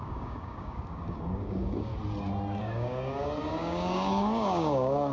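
Sports car engine accelerating past, its pitch climbing steadily to a peak about four seconds in, then dropping sharply and running on at a steady pitch.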